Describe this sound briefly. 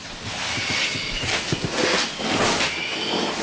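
A person sitting down in a padded office chair close to the microphone.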